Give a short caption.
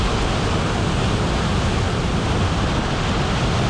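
Waterfall in heavy flow heard close up: a loud, steady rush of whitewater plunging into a churning pool, deepest at the low end.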